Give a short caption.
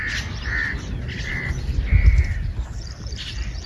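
Crows cawing again and again, faint, over a low uneven rumble.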